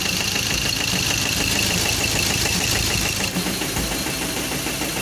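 Ford Ranger T6 common-rail diesel engine idling rough and uneven, with a harsh knocking clatter, as if something were striking inside the engine. The mechanic puts the roughness and heavy smoke down to injectors that are most likely still not right after a misfuelling.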